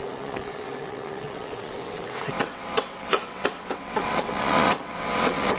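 Wooden mallet knocking on a glued-up board panel held in pipe clamps, a quick run of about a dozen sharp knocks, roughly three a second, starting about halfway through. The taps drive the glued boards flush to take the warp out of the joint. Before the knocks there is only a steady hum.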